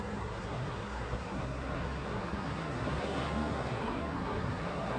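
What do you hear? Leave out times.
Road traffic on a city street at night: a steady hum of cars.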